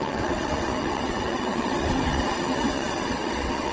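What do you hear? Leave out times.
Train of Corail passenger coaches rolling past: a steady rumble of steel wheels on the rails.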